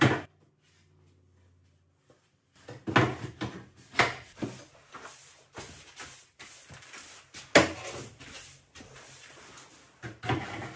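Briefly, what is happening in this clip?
Irregular wooden knocks and clatter from a pine closet being handled: drawers slid in and out and closet doors opened and closed.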